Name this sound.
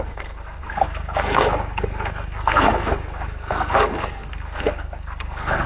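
baby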